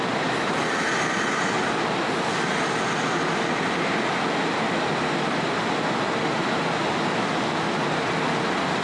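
Kintetsu 'Hakaru-kun' electric track-inspection train standing at an underground station platform: a steady hum and noise with a faint constant tone, and a short hiss from about half a second in.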